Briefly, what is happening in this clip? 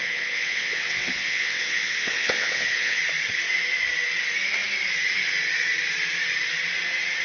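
Small toy quadcopter drone hovering, its propellers making a steady high-pitched whine over a hiss, the pitch wavering slightly as it drifts and holds height.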